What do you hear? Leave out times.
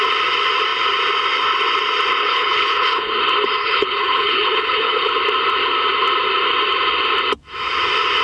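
Steady static hiss from a Ranger VR-9000 CB/export radio's receiver tuned to empty 27 MHz sideband channels, with no voice coming through.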